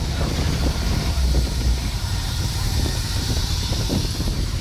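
Vehicle engine running and road noise while driving, with wind rushing over the microphone, heard from inside a moving open-sided vehicle.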